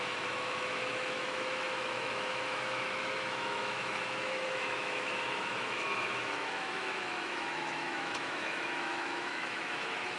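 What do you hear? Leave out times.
Loader tractor's engine running steadily under way, heard from inside the cab.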